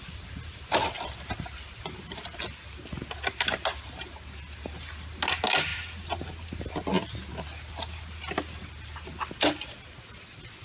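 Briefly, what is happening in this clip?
Hollow plastic duck decoy being mouthed and knocked about by a gray wolf: a few sharp clacks.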